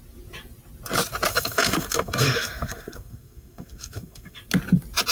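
Handling noise: a sheet of drawing paper rustling and crinkling for about two seconds, then a few sharp taps.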